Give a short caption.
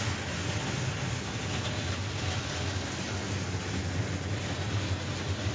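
A freight train's loaded cars rolling past, steel wheels on rail making a steady rumble and hiss with no break.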